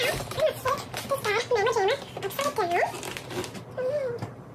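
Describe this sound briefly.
A mountain bike being handled and turned upside down on a carpeted floor: light knocks and rattles.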